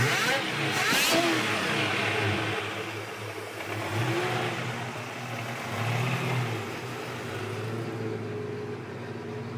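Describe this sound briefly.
Hot-rod engine of a 1965 GMC Suburban, topped with Edelbrock carburetors, idling with a pulsing beat.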